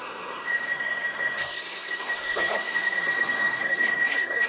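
London Underground Piccadilly line 1973 Tube Stock train's doors closing: a steady high warning tone sounds for about four seconds while air hisses and the sliding doors run shut, ending in a few clunks as the door leaves meet.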